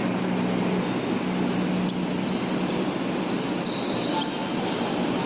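Basketballs bouncing on a hardwood gym floor during warm-ups, over a steady low hum.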